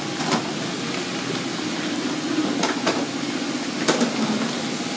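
Steady hum of an airliner cabin during boarding, the even rush of the aircraft's ventilation and ground power, with a few short clicks and knocks, the loudest about four seconds in.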